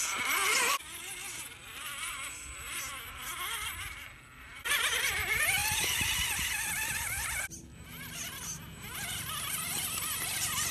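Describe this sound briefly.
Axial Wraith RC rock crawler's electric motor and geared drivetrain whining as it crawls over rock, the pitch rising and falling with the throttle and the whine stopping suddenly and starting again several times.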